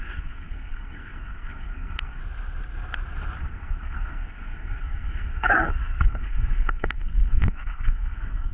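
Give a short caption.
Water rushing along the hull of a Hobie Tandem Island sailing trimaran in choppy water, with wind buffeting the microphone as a steady low rumble. Scattered sharp knocks break through.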